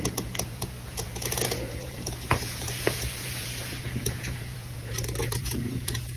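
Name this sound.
cat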